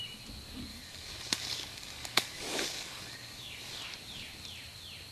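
Woodland ambience: a steady high insect buzz, two sharp clicks about a second and a half and two seconds in, the second the loudest, and a songbird's run of about five quick falling notes near the middle.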